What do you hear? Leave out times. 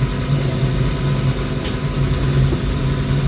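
Steady low machine hum.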